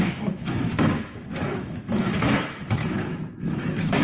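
Wooden drawers of a chest of drawers being pulled open and pushed shut by hand: a run of sharp wooden knocks about a second apart, with sliding scrapes between them.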